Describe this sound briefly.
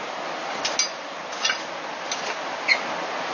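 A long-handled hand tool scraping and striking hard dirt ground in quick, irregular strokes, over the steady rush of a nearby stream.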